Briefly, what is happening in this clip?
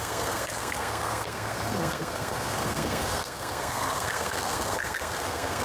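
Eggs frying in oil with chopped tomato, onion and chile in a pan, a steady sizzle, with a few sharp clicks as more eggs are cracked into it.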